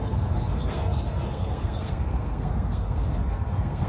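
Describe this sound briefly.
Outdoor ambience.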